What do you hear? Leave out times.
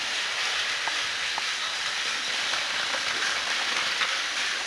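Battery-powered Tomy toy trains running on plastic track, a steady whirring hiss that stays even throughout, with a few faint ticks.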